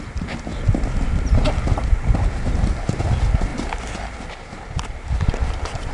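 Hoofbeats of a ridden horse trotting on a sand arena surface, a run of dull thuds.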